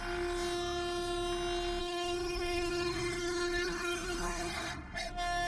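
Diesel freight locomotive's horn sounding one long, steady blast, broken briefly a little over four and a half seconds in, with the engine running underneath.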